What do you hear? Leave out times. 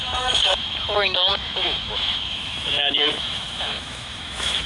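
Handheld radio sweeping through stations as a 'spirit box': short chopped fragments of broadcast voices, a few scattered syllables at a time, over steady static hiss and frequent clicks from the sweep.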